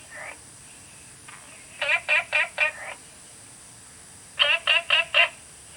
青蛙ㄚ 婆的家, 埔里鎮桃米里 - Small ecological pool
Frogs chirping, Insects sounds, Small ecological pool
Zoom H2n MS+ XY